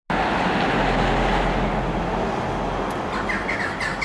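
Steady background road traffic noise, and from about three seconds in a young sparrow chirping in a rapid run of short repeated calls, about six a second.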